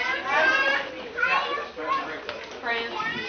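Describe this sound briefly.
Several people talking over each other, children's voices among them; the words are not clear.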